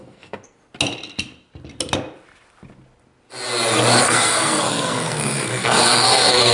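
A few light knocks of wood parts being handled, then a biscuit joiner (plate joiner) starts about three seconds in and runs steadily, cutting biscuit slots in wood.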